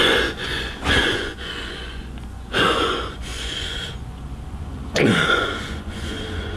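A man breathing heavily in gasps, four loud breaths spaced a second or two apart; the last, about five seconds in, carries a voiced groan that falls sharply in pitch.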